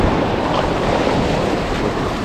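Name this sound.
ocean waves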